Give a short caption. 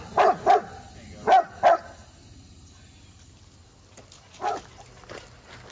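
A young boxer barking in volleys of several quick barks.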